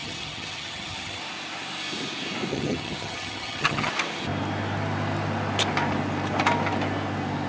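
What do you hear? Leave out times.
A mini excavator digging beside a dump truck: a diesel engine runs steadily, with scattered sharp knocks and clanks from the digging.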